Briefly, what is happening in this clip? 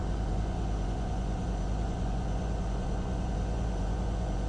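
Chevrolet Silverado pickup engine idling steadily and smoothly on a new serpentine belt, with no belt squeak: the squeal from the worn old belt is cured.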